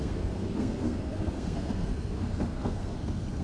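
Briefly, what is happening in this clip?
Kalka–Shimla narrow-gauge train running along the track, heard from an open coach doorway: a steady rumble of wheels on the rails.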